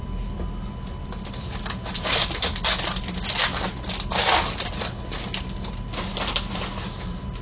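A foil wrapper of a trading-card pack crinkling and tearing as it is opened by hand: a run of sharp crackles, the loudest rip nearly four and a half seconds in.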